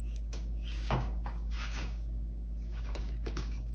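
Kitchen knife scoring the skin of a raw whole duck: several short slicing strokes, the loudest about a second in, over a steady low hum.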